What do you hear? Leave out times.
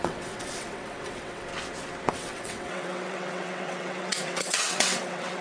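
Hand work on hard candy at a steel work table: scattered clicks, taps and clatters of tools and candy against the table, coming in clusters, over a steady hum.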